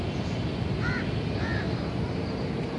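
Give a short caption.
Crows cawing.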